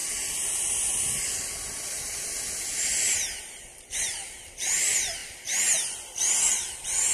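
Dyson DC59 Motorhead cordless stick vacuum running with a steady high whine. Its motor then starts pulsing, surging up and down in pitch about three times every two seconds, because its narrow air path is blocked.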